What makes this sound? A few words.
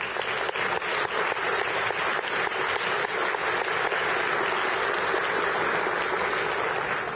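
audience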